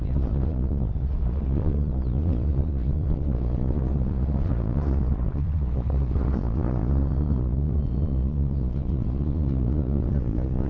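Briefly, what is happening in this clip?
Steady, loud wind rushing over the microphone of a handheld camera on a tandem paraglider in flight, a continuous low rumble of buffeting air.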